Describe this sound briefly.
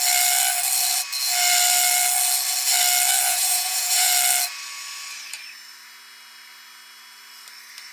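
Hollowing tool cutting the inside of a spalted maple hollow form spinning on a lathe, a dry scraping hiss as shavings are thrown out. It comes in two bouts with a quieter gap between.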